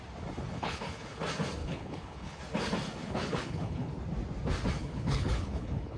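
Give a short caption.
Container freight train of Koki container wagons rolling past, the wheels clacking over rail joints in a long run of clicks over a steady rumble.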